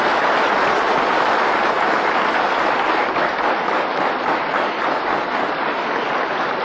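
A hall full of parliament deputies applauding: many hands clapping steadily, easing off a little near the end.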